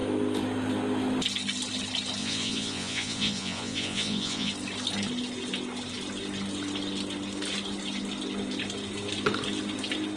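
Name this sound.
water tap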